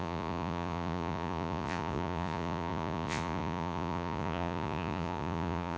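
A vehicle engine idling steadily, with a thin steady whine over its low rumble. Two sharp clicks about a second and a half apart come midway, the second the louder.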